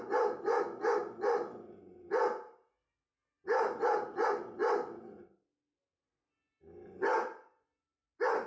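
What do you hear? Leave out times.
An 8-month-old Briard puppy's alert barking, in about a dozen quick volleys of three to five barks with short pauses between them.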